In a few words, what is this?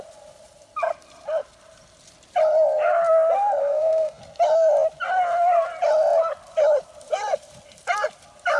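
beagle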